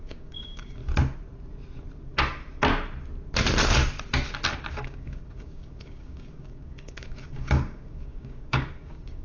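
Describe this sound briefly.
A deck of oracle cards shuffled by hand.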